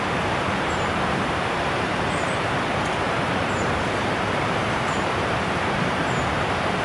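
Steady rushing of a mountain stream, a little quieter near the end, with a small bird giving a short, high call about once every second or so.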